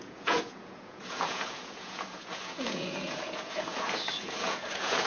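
A small plastic bag of metal drop shot weights set down on a wooden table with a sharp clack, then a plastic shipping bag rustling and crinkling as hands rummage inside it for the next package.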